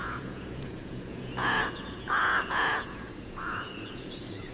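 A crow cawing: five short harsh calls, the middle three the loudest and the last two of those close together, over faint steady hiss.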